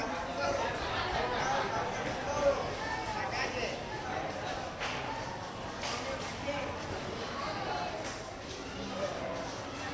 Students finishing their day at the courtyard of Colegio Pinillos in Mompox
Bolívar, Colombia, 21 April